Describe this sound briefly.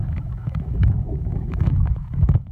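Sound picked up by a phone microphone held underwater in a swimming pool: a muffled low rumble of moving water, with many small crackles and clicks from bubbles and water against the microphone.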